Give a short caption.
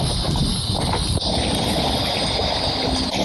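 Outdoor bank ambience: a steady high insect buzz over a soft rushing noise, with a few light clicks and rustles of someone moving through dry grass and brush.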